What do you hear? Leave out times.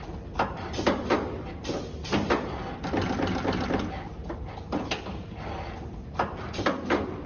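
Automatic multi-core cable stripping and crimping machine cycling: repeated sharp clacks and clicks from its stripping and crimping stations.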